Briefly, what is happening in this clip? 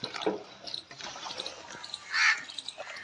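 Wet squelching and squishing of a hand kneading raw chicken pieces through a thick yogurt-and-cream green marinade in a large metal pot, in irregular strokes.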